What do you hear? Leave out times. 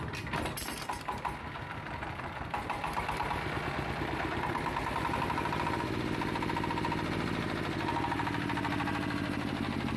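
Dongfeng S1115 single-cylinder diesel engine being hand-crank started.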